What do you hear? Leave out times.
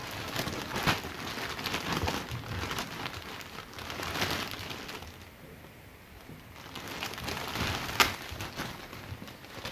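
Thin clear plastic polybag crinkling and rustling as it is pulled open and a shirt is slid out of it, with a few sharper crackles.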